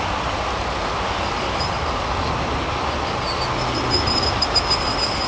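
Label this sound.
model train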